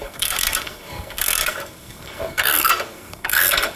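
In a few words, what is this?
ratchet wrench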